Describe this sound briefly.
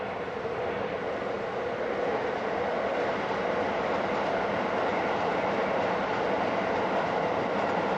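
Airbus A330-300 turbofan jet engines on landing approach.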